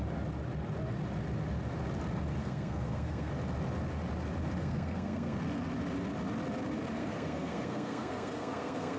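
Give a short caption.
A field of IMCA Modified dirt-track race cars racing as a pack, their V8 engines blending into a loud, continuous drone whose pitch rises and falls as cars pass.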